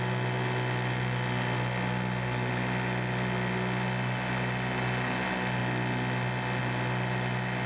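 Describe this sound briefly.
British Seagull Century 100 single-cylinder two-stroke outboard running flat out at wide-open throttle, holding steady at about 3750 rpm under a heavy load.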